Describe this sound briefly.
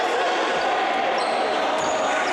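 Indoor futsal play on a hard sports-hall floor: sneakers squeak repeatedly in short chirps, the ball thuds on kicks and bounces, and players call out to each other, all carrying in the large hall.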